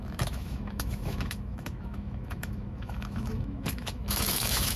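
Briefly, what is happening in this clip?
Thin plastic produce bag crinkling as it is handled, in three bursts.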